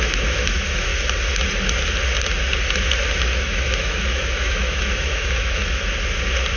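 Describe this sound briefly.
Steady wind rush and buffeting on a handlebar-mounted camera microphone with road-bike tyre hum on asphalt, riding at about 38 km/h. A deep, even rumble with no breaks.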